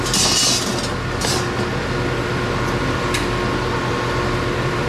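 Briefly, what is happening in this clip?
Steady low machinery drone, with a few short clanks and rattles of scrap metal being handled in a plastic tub.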